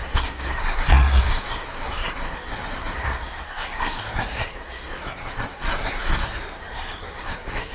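Outdoor ambience under a passing thunderstorm: birds chirping on and off over a steady background hiss, with a low rumble in the first second and a half.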